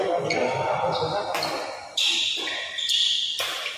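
Badminton rally in a large hall: about six sharp racket strikes on the shuttlecock in quick succession, the loudest about halfway through, each with a short ring in the hall.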